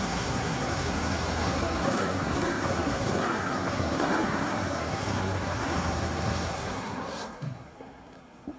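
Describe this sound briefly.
2013 Harley-Davidson Ultra Limited's 103 cubic inch V-twin running steadily through its factory exhaust and slip-on mufflers, shortly after a cold start.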